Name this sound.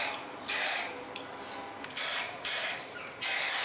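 spray paint can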